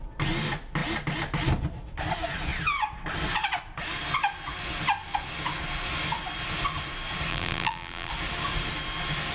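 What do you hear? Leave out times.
DeWalt DCD710 12-volt cordless drill boring a small hole through drywall for a toggle anchor.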